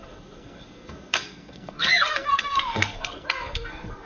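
A plastic wiffle bat hits a wiffle ball with one sharp knock about a second in. A second later a kid lets out a long yell, mixed with several quick sharp claps or taps.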